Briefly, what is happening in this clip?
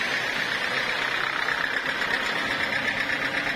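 Band sawmill machinery running steadily, a continuous mechanical hum and hiss.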